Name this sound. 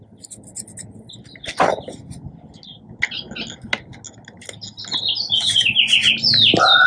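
birds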